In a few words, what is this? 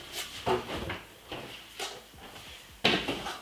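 kitchen handling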